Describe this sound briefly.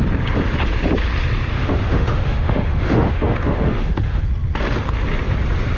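Wind buffeting the microphone of a mountain bike's action camera, over the crunch and rattle of knobby tyres rolling fast over a loose gravel trail. The rumble is steady and loud, with constant uneven rattling on top.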